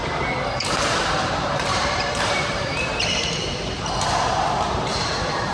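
Badminton racket hitting a shuttlecock, two sharp cracks about a second in, ringing in a large hall. Short high squeaks from court shoes on the floor come and go, over faint voices.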